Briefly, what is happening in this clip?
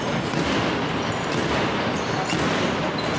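A basketball being dribbled on a sports-hall floor.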